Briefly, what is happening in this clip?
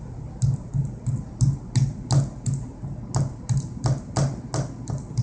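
A toddler licking pumpkin pie off a large spoon.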